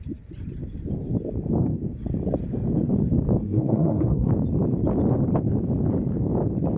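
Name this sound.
wind noise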